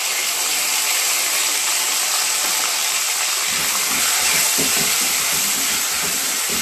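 Chopped vegetables frying in oil in a nonstick kadai, a steady sizzle. From about three and a half seconds in, a silicone spatula stirs them, adding soft scraping strokes.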